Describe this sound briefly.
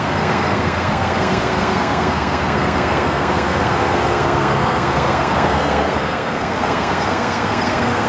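Steady roar of airport ground noise and road traffic.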